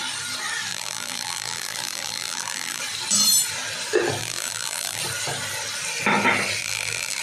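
Onions and tomatoes frying in oil in a pan, a steady soft sizzle, with a high clink of a utensil about three and a half seconds in and short knocks around four and six seconds.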